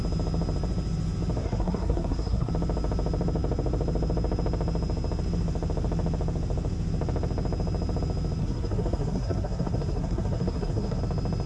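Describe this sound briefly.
Helicopter in flight, heard from inside the cabin: a loud, steady drone of the rotor and engine with a rapid beating underneath and a faint, steady high whine on top.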